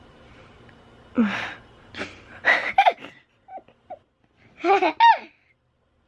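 A child laughing in short, breathy bursts, with a couple of high-pitched giggles about four and a half seconds in.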